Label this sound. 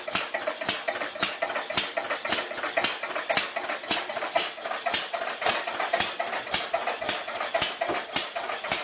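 engine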